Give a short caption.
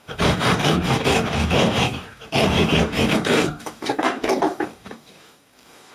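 Hand drywall saw cutting a round can-light hole through ceiling drywall: quick back-and-forth rasping strokes in two long runs. After a short pause there is a sharp click.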